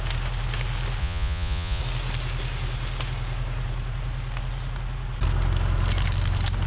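John Deere 1640 tractor's diesel engine running steadily, jumping suddenly louder and closer about two-thirds of the way through.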